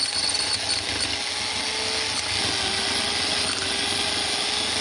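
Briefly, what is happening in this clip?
SDS drill with a large bit boring through the chimney breast wall.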